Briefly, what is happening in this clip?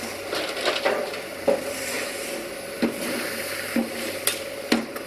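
CAT 302.5C mini excavator running with a steady whine while it works sand with its bucket.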